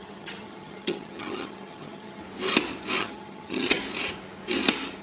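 Metal parts of a homemade angle-grinder stand being handled: a steel guide bar and wing-bolt clamp scraping and clinking against the post in a string of short bursts, with three sharper clicks in the second half.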